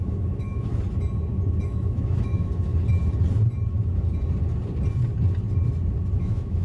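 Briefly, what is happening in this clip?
Diesel locomotive engine running steadily as the locomotive moves along the track, heard up close from on board near the exhaust stack. A regular high-pitched ping repeats throughout, with scattered clicks over the engine.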